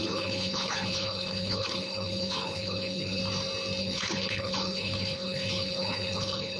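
Metal scissors snipping through faux leather (skai) with a fabric backing: a few short, spaced cuts, the sharpest a quick double snip about four seconds in, over a steady low electrical hum.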